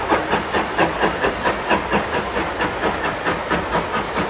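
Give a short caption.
Steam locomotive approaching under power, its exhaust chuffing in a steady, even rhythm that grows louder as it nears.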